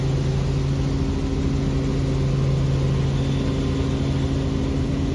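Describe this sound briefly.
Helicopter in flight, heard from inside the cabin: the engine and rotor make a loud, steady drone with a deep hum.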